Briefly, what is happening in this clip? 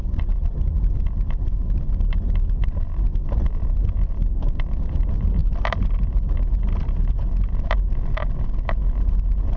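Car driving along a dirt road, heard from inside the cabin: a steady low rumble of engine and tyres on the unpaved surface.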